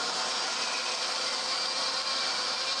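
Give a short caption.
Bandsaw ripping a small log into boards against a fence, the motor and blade running steadily as the wood is fed through.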